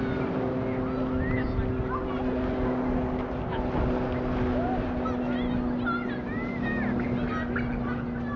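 A steady low engine drone, holding the same pitch throughout, under the scattered voices of people in a crowded park.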